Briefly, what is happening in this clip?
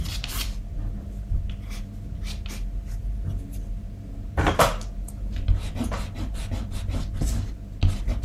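Pencil sketching on paper: short, light scratchy strokes in irregular runs with pauses, and one longer, louder stroke late on.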